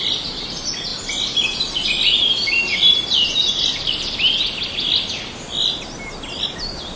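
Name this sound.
birds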